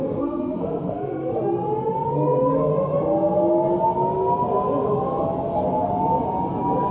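Busan Metro Line 2 subway train's traction motors whining as the train accelerates, several tones gliding slowly upward together over the running noise of the car.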